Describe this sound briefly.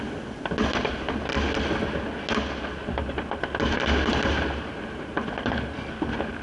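Fireworks and firecrackers going off all around.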